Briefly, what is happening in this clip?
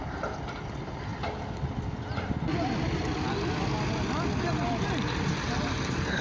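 Construction-site ambience: heavy machinery running under scattered voices of workers.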